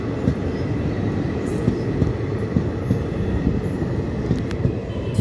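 Coaches of a passenger express train running through a station at speed: a steady rumble of wheels on the rails, with quick, irregular clatter as the wheels cross the rail joints.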